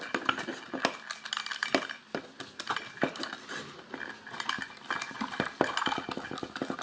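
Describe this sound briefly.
Small 3x12 screws hand-driven with a bit screwdriver into a 3D-printed plastic housing.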